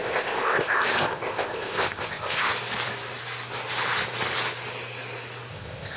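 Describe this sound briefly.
A puppy and a cat play-wrestling: irregular bursts of scuffling and rustling against a nylon play tent, with the puppy snuffling at the cat, over a steady low hum.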